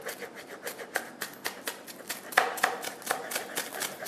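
Kitchen knife chopping spring onion on a cutting board: quick, even strokes, about four a second.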